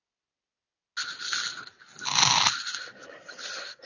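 Rustling and rubbing noise on an earbud headset microphone, in three short bursts after a second of dead silence.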